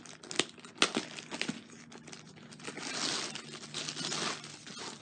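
Stiff diamond-painting canvas with its plastic cover crinkling as it is handled and unrolled. There are a few sharp crackles in the first couple of seconds and a longer stretch of crinkling in the second half.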